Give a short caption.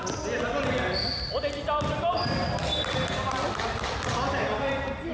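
Basketball game in a large, echoing sports hall: the ball bouncing on the court and sneakers squeaking, with players' and bench voices calling out across the floor.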